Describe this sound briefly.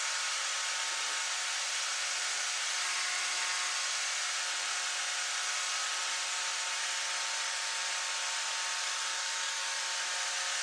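Aviat Husky tow plane's engine and propeller at full climb power while towing a glider, a steady drone with a few even tones over a loud hiss of rushing air, heard from inside a cockpit.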